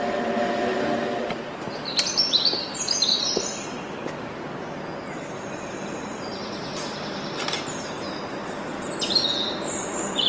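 A train's steady hum with several tones cuts off about a second in. After that a songbird sings short, high chirping phrases again and again over faint background noise.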